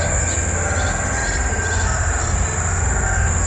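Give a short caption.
Insects trilling steadily in one continuous high-pitched note, over a low background rumble.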